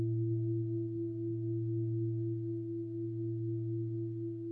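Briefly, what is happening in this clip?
A singing bowl ringing out: a low hum and a clear higher tone held together with a slight regular wobble, slowly fading.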